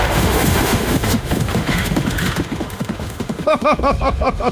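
Horse galloping, its hooves clattering, then a man's loud burst of laughter near the end.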